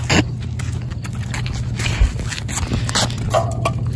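Footsteps on a concrete sidewalk and the rubbing of a hand-held phone being carried: scattered light scuffs and knocks over a low steady hum, with one sharper knock about a third of a second in.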